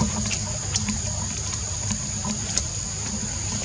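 Steady high-pitched drone of forest insects, with scattered light clicks and patters over a low rumble.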